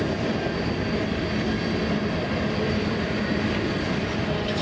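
Freight train's covered hopper cars rolling past, a steady rumble of steel wheels on rail with a thin high tone over it. A few faint clicks come near the end.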